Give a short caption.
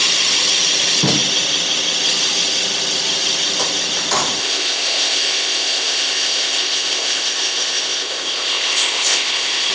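Metal lathe turning a PTFE (Teflon) tube while the cutting tool shaves it into fine chips: a steady, high hissing machine noise.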